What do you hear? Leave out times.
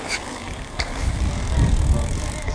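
Wind rumbling on an action camera's microphone as a mountain bike rolls along a dirt trail, with a few sharp clicks and rattles from the ride.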